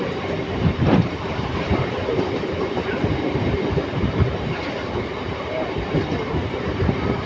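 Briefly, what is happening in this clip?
Train running at steady speed, heard from aboard: a continuous rumble of wheels on rails, with irregular clacks over rail joints and a few sharper clacks.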